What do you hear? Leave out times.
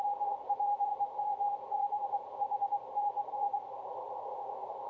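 Morse code (CW) heard on a Yaesu HF transceiver on the 20 m band: a steady tone of about 800 Hz keyed in runs of dots and dashes over band hiss, with short pauses between groups.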